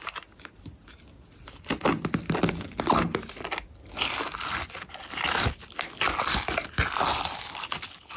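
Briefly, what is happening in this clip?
Slime being worked by hand. Scattered sticky clicks and pops come first.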